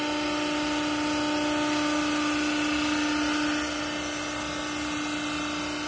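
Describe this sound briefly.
Hydraulic power unit of a vertical clothes baler running with a steady hum.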